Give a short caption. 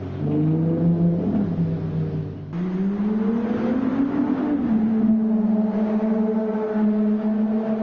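Ferrari LaFerrari's 6.3-litre V12 running at low revs in traffic.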